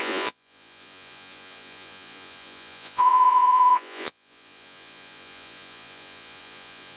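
A single steady high beep, a little under a second long, on a police radio channel, with faint radio hiss around it. A burst of louder static cuts off about half a second in.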